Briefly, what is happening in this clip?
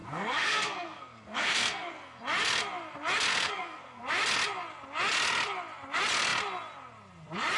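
Ferrari 812 Superfast's V12 engine revved repeatedly while standing still.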